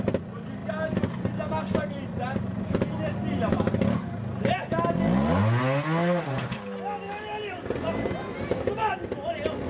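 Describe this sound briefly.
Trials motorcycle engine running and being revved as the rider climbs over rocks.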